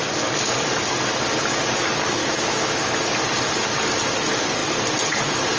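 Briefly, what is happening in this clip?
Chicken and ash gourd curry bubbling steadily in a pan, a patter like light rain.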